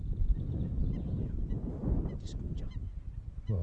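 Wind rumbling on the microphone, with a short run of faint bird calls a little past two seconds in.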